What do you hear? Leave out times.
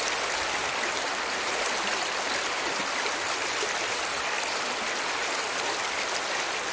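Trout stream flowing, a steady, unbroken rush of running water.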